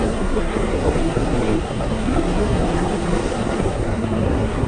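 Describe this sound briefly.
Motorcycle riding on a mountain road: a steady, loud rush of wind over the microphone mixed with the engine running.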